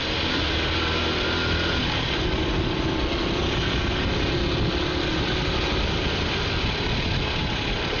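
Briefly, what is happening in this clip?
Honda Super Cub C50's small 49 cc four-stroke single-cylinder engine running under way, its pitch rising and falling several times as the throttle is opened and eased off.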